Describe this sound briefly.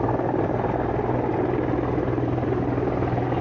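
Helicopter flying overhead, its rotor and engine growing steadily louder as it comes closer.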